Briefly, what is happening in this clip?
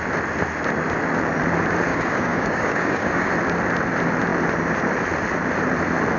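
Steady rush of airflow mixed with the even hum of an RC plane's electric motor and propeller in flight, picked up by a small camera mounted on the plane.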